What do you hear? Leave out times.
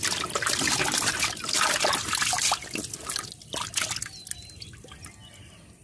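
Muddy water sloshing and splashing in uneven bursts as a hand gropes through a small water-filled hole crowded with catfish.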